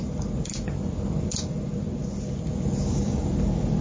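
Small four-position slide switch on a circuit board clicking as it is slid between positions: a quick cluster of clicks a little over half a second in, then a single click about one and a half seconds in, over a faint low hum.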